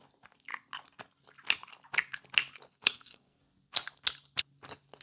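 A person chewing a strawberry peelable gummy candy in her mouth: a run of short, irregular smacks and clicks, picked up close by a clip-on microphone.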